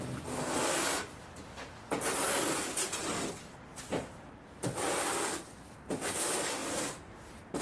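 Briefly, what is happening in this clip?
A hand brush sweeping sand off a stage floor in about five scraping strokes, with a few short knocks between them.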